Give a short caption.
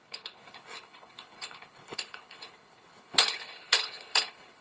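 Small metal clicks and ticks as wing nuts are threaded onto the bolts of an HD TV antenna's metal mounting clamp and the clamp is fitted. The clicks come irregularly.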